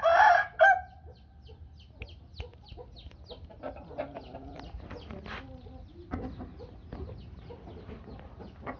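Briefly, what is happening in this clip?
Roosters and hens clucking softly.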